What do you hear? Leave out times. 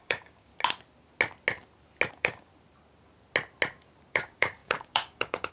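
Drumming.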